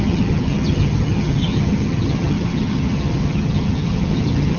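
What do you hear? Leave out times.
Outdoor ambience: a steady low rumble with short, scattered bird chirps.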